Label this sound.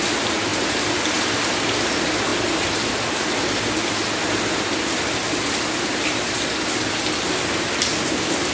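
rain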